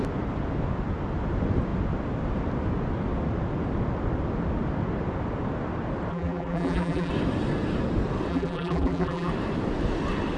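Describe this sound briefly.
Steady rushing noise of wind and breaking surf, even and without a beat.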